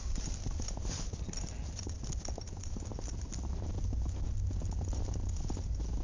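Footsteps crunching in snow: a continuous run of short, irregular crunches, with a low rumble underneath.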